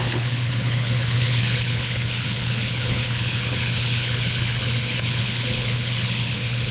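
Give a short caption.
Diced zucchini and yellow squash sizzling in hot olive oil in an enameled cast-iron Dutch oven while being stirred with a utensil: a steady frying hiss over a low hum.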